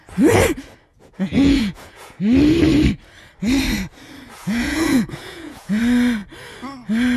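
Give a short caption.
A woman's manic, gasping laughter.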